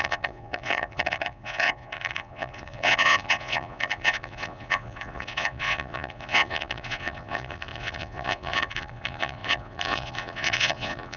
Batman Bridge, Tasmania squeaky cable
Tamar River TAS, Australia